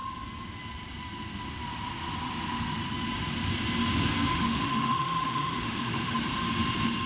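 Passenger train pulling into the station and rolling past close by along the platform, its rumble growing louder as it nears, with a steady high whine throughout.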